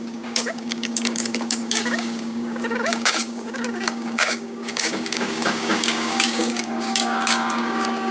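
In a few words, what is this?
metal tools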